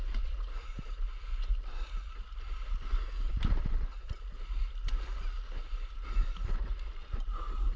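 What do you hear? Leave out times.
Stand-up paddleboard paddling through calm water.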